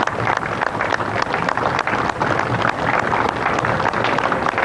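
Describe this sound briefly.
Footsteps of a large column of marchers on pavement: a dense, irregular clatter of many shoes striking the road, not in step.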